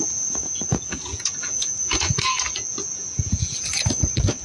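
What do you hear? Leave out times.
Scattered rustles, clicks and crackles.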